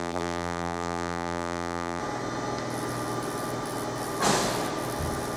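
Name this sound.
laser marking machine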